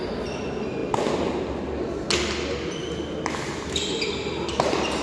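A hard pelota ball cracking off the players' hands and the frontón wall in a rally: four sharp impacts, roughly one every second and a bit, each with a short echo in the hall.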